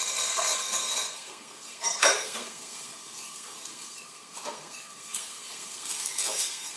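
Small hard objects clinking and rattling as they are handled and set down, with a few separate knocks, the loudest about one and a half seconds in.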